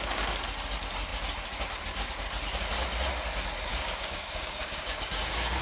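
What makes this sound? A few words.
car engine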